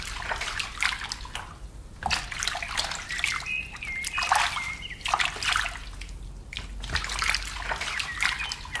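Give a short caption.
Water poured in repeated splashing bursts, running down and splattering into a muddy puddle on the soil.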